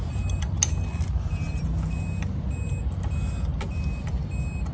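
Diesel engine being cranked over on its starter, a steady low rumble, not yet running on its own; fuel has just reached the injection pump. A short high beep repeats about twice a second behind it.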